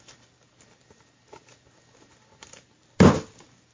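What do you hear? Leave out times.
Plastic shrink-wrap crinkling and tearing as it is pulled off a DVD box set, in two spells of fine crackling, with a couple of soft knocks from handling the box.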